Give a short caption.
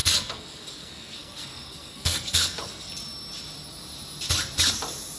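Stuffed-date bar forming machine (Papa P188) running on test.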